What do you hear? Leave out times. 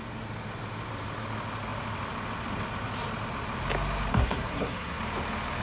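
Rear-loader garbage truck's diesel engine held at a steady raised speed, as it is when driving the packer.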